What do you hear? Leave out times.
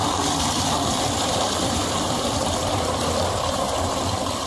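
Water from a tap running through a short pipe into a large plastic bottle, a steady rushing gurgle as the bottle fills.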